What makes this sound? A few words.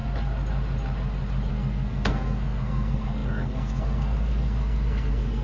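car engine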